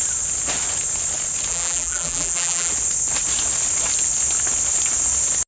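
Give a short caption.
Insects in forest undergrowth keep up a steady, high-pitched drone, with scattered small clicks and rustles of leaves and gear being handled underneath.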